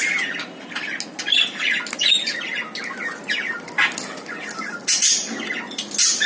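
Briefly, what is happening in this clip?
Cockatiels squawking and chirping in short, repeated calls, with sharp splashes of water from a bird bathing in a shallow plastic tub.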